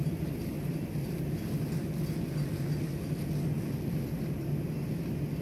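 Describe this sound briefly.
Fire engine's pump engine running at a constant speed: a steady, loud low drone that does not change.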